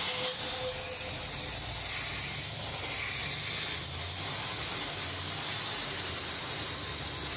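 1973 Corvette Stingray's Chevrolet V8 running steadily just after starting, heard loud and close at the open engine bay: a low rumble with a hiss over it.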